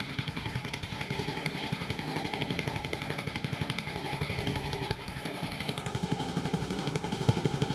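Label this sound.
engine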